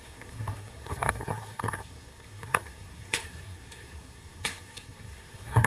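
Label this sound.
paintball marker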